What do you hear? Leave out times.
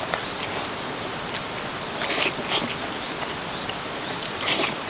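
A person slurping spaghetti in meat sauce eaten with chopsticks.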